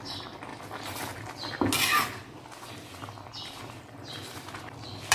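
Metal spatula stirring and turning leafy greens in an aluminium wok, with two loud scrapes against the pan, one about one and a half seconds in and one near the end. Short high squeaks come and go throughout, over a low steady hum.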